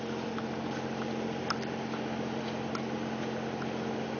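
A riverboat's engine running with a steady low drone over a wash of wind and water noise, while the boat manoeuvres to get under way forward. A faint click comes about one and a half seconds in.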